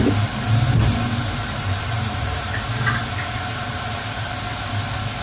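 Steady low hum and hiss of a gas stove burner heating an aluminium pot of water, with a single knock about a second in.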